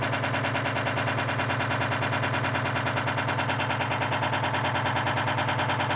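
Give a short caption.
Front-loading washing machine running hard.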